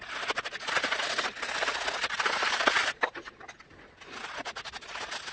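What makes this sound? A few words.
scrubbing brush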